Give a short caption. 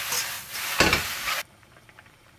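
Vegetables and seafood sizzling as they are stir-fried in a wok over a gas flame.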